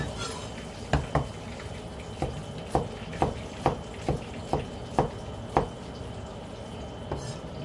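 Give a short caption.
Steel cleaver chopping vegetables on a wooden cutting board.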